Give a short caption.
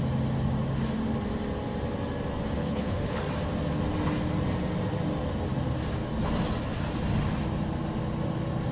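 MAN NG313 articulated city bus running.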